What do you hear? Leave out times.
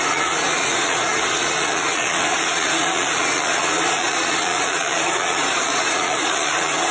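Handheld hot-air dryer running steadily with a whirring fan and motor hum as it dries wet chalk paste on a transfer.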